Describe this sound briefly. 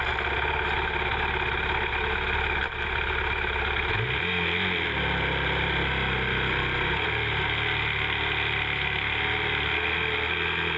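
A 2011 Yamaha YFZ 450R SE quad's single-cylinder four-stroke engine running under throttle, heard up close. Its pitch steps up and down with throttle and gear changes.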